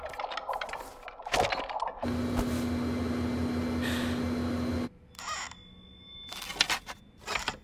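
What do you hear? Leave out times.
Light clattering knocks, like small objects dropping.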